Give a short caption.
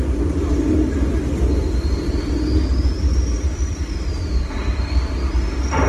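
Storm effect opening an indoor drumline show: a steady low rumble like thunder.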